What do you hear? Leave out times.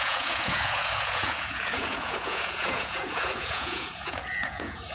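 Clear plastic bag crinkling and rustling as a hand kneads dough bait inside it.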